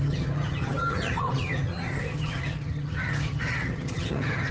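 Rufous treepie calling: a string of short, harsh crow-like calls, several of them sliding down in pitch.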